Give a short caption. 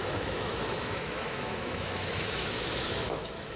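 Zucchini slices sizzling as they fry in a hot pan.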